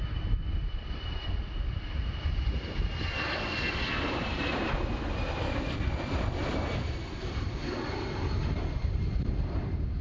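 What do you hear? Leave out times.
Airbus A319's twin jet engines at takeoff thrust through lift-off and the climb-out: a loud, steady deep rumble with a high whine that slowly falls in pitch.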